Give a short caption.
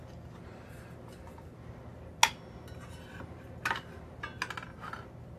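A few sharp metallic clicks and taps.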